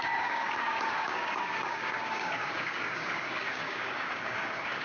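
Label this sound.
audience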